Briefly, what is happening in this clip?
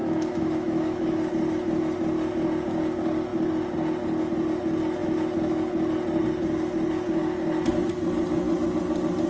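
Electric mixer running steadily on its lowest 'stir' speed, a constant motor whir, as it works the last cup of flour into pound cake batter.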